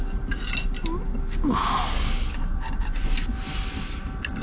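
Small metal governor parts being handled and fitted by hand, giving light scattered clicks and taps, with a brief vocal sound about two seconds in.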